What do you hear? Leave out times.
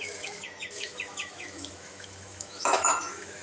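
Cooking in a clay pot: a ladle knocking and scraping against the pot while vegetables fry with a faint sizzle.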